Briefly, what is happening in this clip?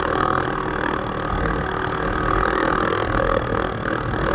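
TTC Line 2 subway train running through a tunnel.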